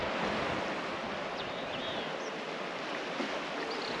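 Steady wind and water noise over calm sea, with a few short, faint, high chirps from small birds.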